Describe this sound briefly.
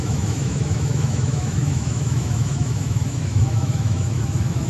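Forest ambience.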